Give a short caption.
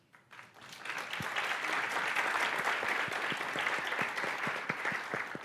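Audience applauding.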